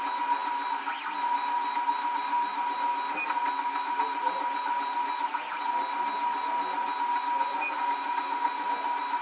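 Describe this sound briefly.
Old MakerBot 3D printer running a print: its stepper motors whir steadily with a constant whine.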